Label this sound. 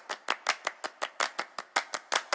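claps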